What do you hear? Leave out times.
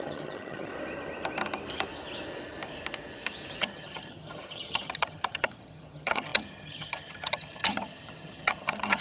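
Amtrak Capitol Limited's bi-level Superliner passenger cars rolling over a steel girder railroad bridge: a steady rumble of wheels on rail that swells.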